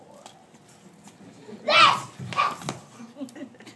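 A child imitating a dog's bark: one loud bark about two seconds in, followed by two shorter ones.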